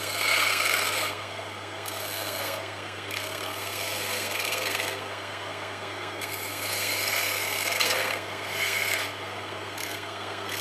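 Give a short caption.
Wood lathe turning a wooden spindle while a hand-held flat chisel scrapes and cuts it.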